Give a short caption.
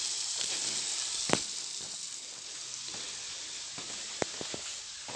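A steady high hiss, with three short sharp knocks or handling clicks.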